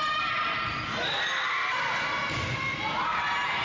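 Girls shouting and cheering at a volleyball match, with drawn-out calls that rise and fall in pitch about a second in and again near three seconds in.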